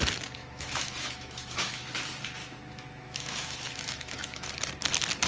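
Clear plastic bags of model-kit runners rustling and crinkling off-camera, with irregular light clicks and taps of plastic parts being handled.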